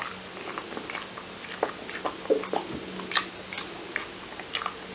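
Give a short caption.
A Kai Ken dog slowly chewing a Purina Dentalife dental chew stick.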